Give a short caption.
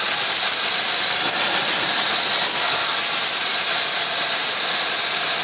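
Small RC model gas turbine engine running during its initial run-up, a loud rush with a very high whine.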